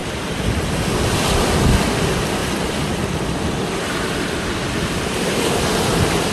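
Small sea waves breaking and washing up a sandy beach around rocks, swelling louder about one and a half seconds in. Wind buffets the microphone with a low rumble.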